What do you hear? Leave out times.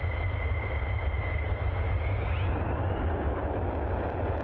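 Twin Pratt & Whitney F100-PW-229 turbofans of an F-15E Strike Eagle with a steady high jet whine, the pitch rising and falling briefly at one point.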